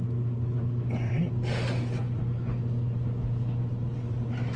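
A steady low electrical hum in a boiler room, with a short hiss about two seconds in as the pump is handled.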